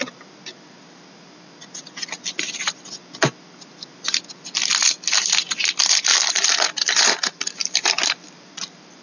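A trading-card pack wrapper being torn open and crinkled in the hands: a dense crackling rush of about four seconds in the second half. Before it come a few light clicks and one sharp knock.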